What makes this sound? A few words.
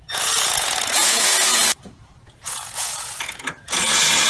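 power tool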